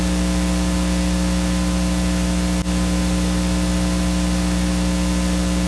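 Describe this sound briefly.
Steady electrical mains hum with tape hiss, unchanging throughout, with a few faint clicks; no other sound.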